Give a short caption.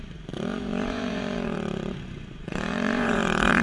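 Honda CRF250R's single-cylinder four-stroke dirt bike engine revving up and down as it is ridden, pitch climbing and falling with each throttle opening.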